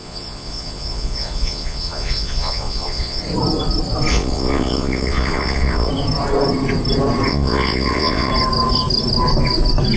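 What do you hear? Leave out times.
Crickets chirping in a steady, high-pitched, rapidly pulsing chorus.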